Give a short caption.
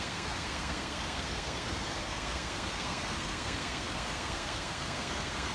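Whitewater rapids rushing in a steady, unbroken roar of churning river water.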